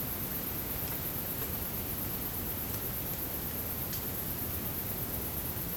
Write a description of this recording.
Opening the WLD2014 in a wonderful place Tierra del Trigo, north of the island of Tenerife, In the pines and in the village.